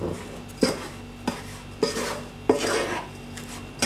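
Wooden spatula stirring a crumbly, dry ground masala stuffing in a saucepan: a gritty scraping with several sharp scrapes or knocks against the pan at irregular intervals.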